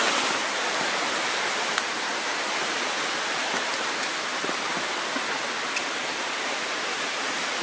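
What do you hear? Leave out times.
Creek waterfall rushing steadily.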